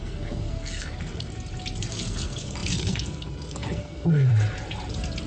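Kitchen mixer tap running into a sink while cupped hands splash water onto a face, with bursts of splashing. About four seconds in, a man gives a short falling vocal groan.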